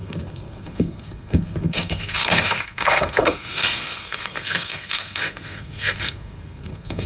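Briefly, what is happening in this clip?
Small scissors cutting through patterned paper in short snips, with the paper rustling as the sheet is turned.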